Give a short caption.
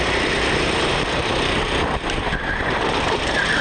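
Onboard sound of a racing go-kart: its engine running hard under a dense, steady rush of noise.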